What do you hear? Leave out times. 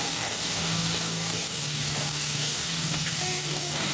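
Beef short rib and thin-sliced meat sizzling on a hot cast-iron griddle plate of a Korean barbecue table grill: a steady, loud frying hiss, with a few light clicks as metal tongs turn the meat.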